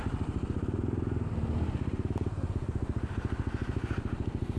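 Motorbike engine running steadily while riding, a fast, even low-pitched pulsing of its exhaust.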